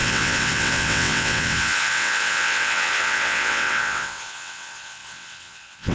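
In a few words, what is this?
pocket bike engine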